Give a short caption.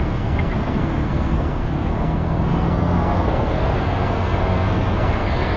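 Riding in town traffic: a steady rush of wind and road noise on the microphone, with engine hum from the vehicles around that rises and falls.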